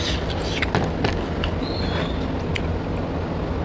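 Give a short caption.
Close-miked eating sounds: fingers mixing rice and mutton curry on a plate, chewing, with several sharp mouth clicks and smacks over a steady low background hum.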